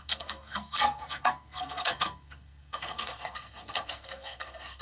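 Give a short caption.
Hand work on small hard engine parts: scattered clicks and knocks as parts are handled, with soft rubbing.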